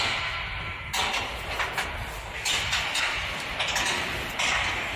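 Scattered metallic clicks and knocks, about one a second, of a wrench tightening bolts on the machine frame.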